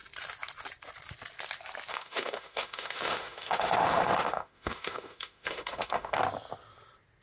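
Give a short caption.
Foil wrapper crinkling and tearing as it is peeled off a Yowie chocolate egg.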